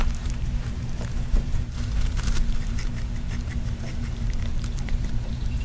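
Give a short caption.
A pet rat gnawing and chewing a mushroom close up: quick, irregular nibbling clicks, over a low steady hum.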